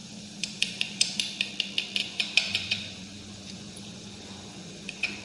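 A quick run of light, sharp clicks, about six a second, as acrylic paint supplies are handled, followed by a few single clicks near the end.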